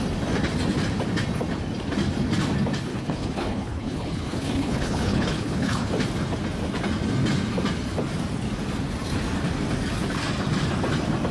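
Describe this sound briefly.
Freight train of bulkhead flatcars rolling past at close range: a steady rumble with wheels clicking over the rail joints.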